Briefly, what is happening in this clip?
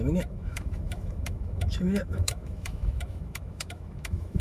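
Low steady rumble inside a car cabin.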